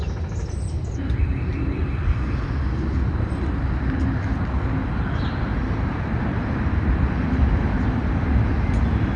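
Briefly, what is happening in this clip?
Outdoor ambience.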